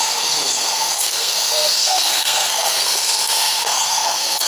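Forest ambience: a steady hiss with a short high chirp repeating about twice a second, and a couple of faint clicks near the end.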